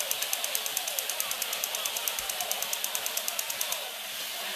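A rapid, even rattle of about nine clicks a second that stops about three and a half seconds in, over wavering, voice-like gliding sounds.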